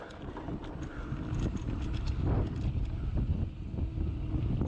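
Mountain bike rolling fast on a dirt singletrack: wind rushing over the microphone and tyres rumbling on the dirt, with scattered small clicks and rattles from the bike.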